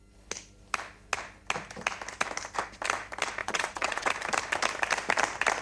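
A group of people applauding. A second of near silence, then a few separate hand claps that quickly spread into steady applause and keep getting louder.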